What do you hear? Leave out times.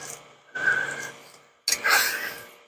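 A man breathing out audibly, about five breaths or sighs in quick succession.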